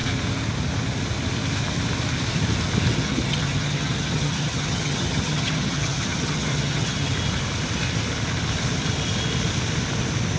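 Water from a fountain's many jets falling back into its pool: a steady splashing hiss.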